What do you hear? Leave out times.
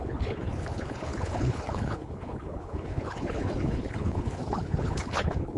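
Shallow seawater lapping and sloshing close by, with wind buffeting the microphone and a few short splashes.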